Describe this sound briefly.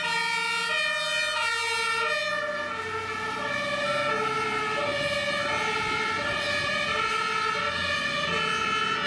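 Two-tone sirens (German Martinshorn) of several fire engines on an emergency run, each stepping between a high and a low tone, the horns overlapping out of step.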